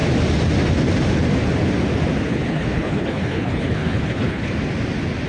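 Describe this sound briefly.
Ocean surf breaking and washing up a sandy beach.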